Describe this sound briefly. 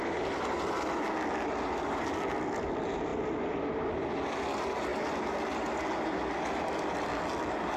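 A field of NASCAR Cup stock cars running at speed around the oval, their V8 engines making one loud, steady drone that does not let up.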